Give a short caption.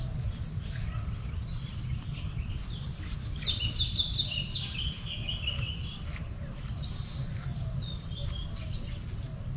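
A steady, high-pitched chorus of insects trilling, cricket-like, with scattered bird chirps now and then over a low rumble.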